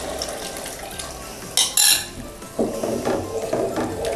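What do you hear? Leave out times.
Red curry paste sizzling in a frying pan.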